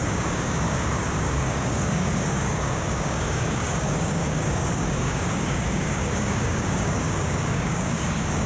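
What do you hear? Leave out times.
Freefall wind rushing over a skydiver's helmet-camera microphone.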